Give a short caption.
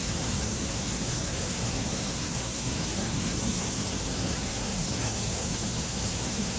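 Steady rush of a mountain stream cascading over rocks in small falls, an even, unbroken water noise.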